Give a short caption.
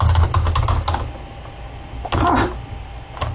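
Typing on a computer keyboard: three quick runs of key presses with short pauses between them.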